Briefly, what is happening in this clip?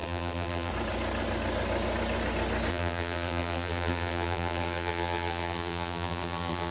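An engine running steadily, slowly getting louder.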